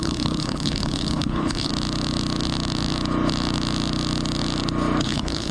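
A wire-feed (MIG) welding arc crackling and hissing steadily as a bead is run along a steel pipe fence joint. The arc cuts out briefly three times, about a second and a half to two seconds apart. Under it runs a steady engine hum.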